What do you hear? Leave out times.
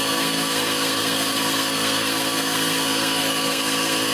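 Pressure washer running steadily: an unchanging engine drone with a constant hiss of high-pressure water spray.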